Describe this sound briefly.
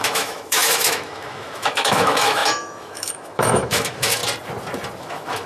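A portable two-burner camp stove being handled and opened on a folding table: its case, lid and metal windscreen panels clack, knock and rattle.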